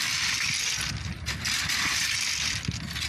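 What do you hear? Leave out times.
Gravel railway ballast being scraped and shoved in among the concrete sleepers with long-handled steel hand tools.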